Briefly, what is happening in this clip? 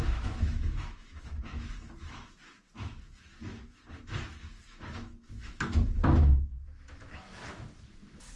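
Plywood cabin-sole panels being handled over wooden floor beams: irregular knocks, bumps and scrapes of wood on wood.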